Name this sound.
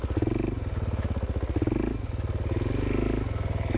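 motorcycle engine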